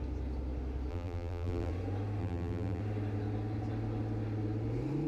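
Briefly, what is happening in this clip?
Pagani Huayra BC's twin-turbo V12 idling.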